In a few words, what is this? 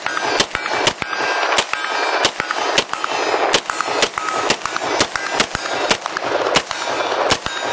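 rifle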